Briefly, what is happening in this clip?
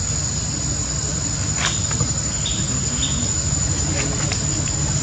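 Insects calling outdoors in an unbroken, high-pitched drone on one steady note, with a low steady rumble beneath and scattered faint ticks.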